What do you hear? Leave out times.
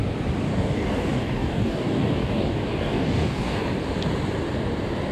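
Ocean surf washing against a rocky shoreline in a steady rush, with wind buffeting the microphone.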